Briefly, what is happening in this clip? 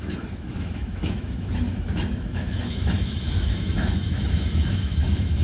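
Container freight train rolling past: a steady low rumble of wagons growing louder.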